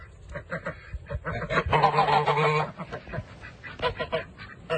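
A flock of domestic ducks quacking in many quick, overlapping calls, with one louder, drawn-out call about two seconds in. The uploader takes the calling for the ducks asking for their dinner.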